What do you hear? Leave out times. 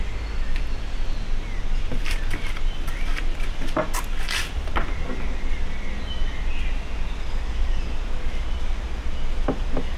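Outdoor ambience.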